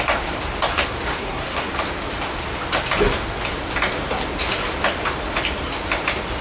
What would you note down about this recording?
Recorded with a pair of DPA4060s and a Marantz PMD661